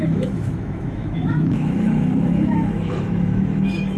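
Sublimation printer running a nozzle-cleaning cycle: a low, steady mechanical hum that grows a little louder about one and a half seconds in.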